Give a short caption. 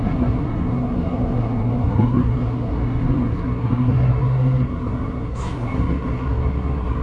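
Diesel railcar running under power, heard inside the cab: a steady engine tone that climbs slowly in pitch several times as the train gathers speed, over the rumble of wheels on the rails, with a few sharp clicks.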